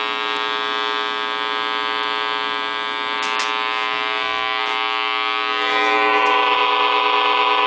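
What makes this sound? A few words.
EMF reader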